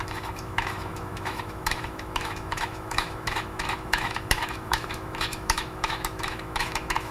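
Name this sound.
bolts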